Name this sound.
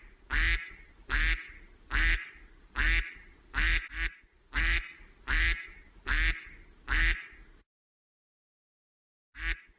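duck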